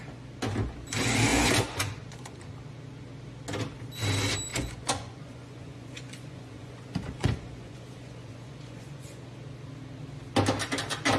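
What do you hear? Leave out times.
Cordless 1/4-inch impact driver running in short bursts, spinning down and snugging small 10 mm trim nuts. Between the bursts come scattered clicks and knocks of hands working plastic trim, over a steady low hum.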